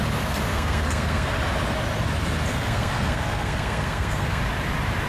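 Steady low rumble of motor vehicles, engines and road traffic, with no single event standing out.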